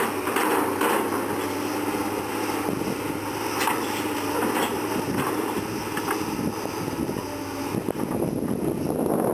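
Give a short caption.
Komatsu PC220 hydraulic excavator's diesel engine running steadily under load, with frequent sharp cracks and knocks as the bucket tears through brush and branches.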